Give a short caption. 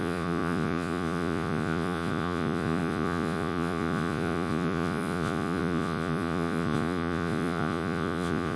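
Steady cabin noise of a Boeing 737's jet engines and rushing air, heard from inside the cabin during the climb after takeoff.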